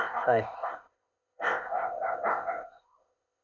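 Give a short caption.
A dog barking in a few short bursts with pauses between them.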